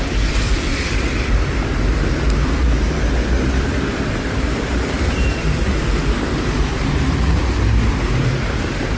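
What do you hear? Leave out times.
Street ambience in the rain: car traffic on wet road, a steady noise with a low rumble under it.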